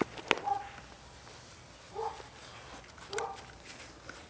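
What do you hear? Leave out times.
Gloved hands working potting soil around a marigold in a plastic bucket.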